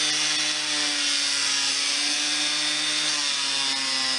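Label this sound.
angle grinder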